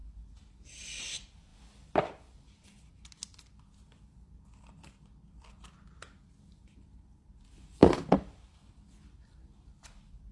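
Handling of a cardboard cosmetics box and a plastic serum spray bottle: a short scraping slide about a second in, a sharp knock just after two seconds, a few light clicks, and a loud double knock about eight seconds in.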